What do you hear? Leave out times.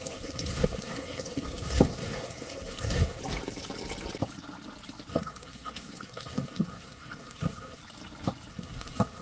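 Water running or splashing.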